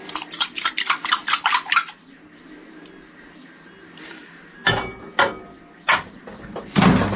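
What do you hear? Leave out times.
A metal fork clicking and scraping quickly against a glass bowl as scrambled egg is stirred.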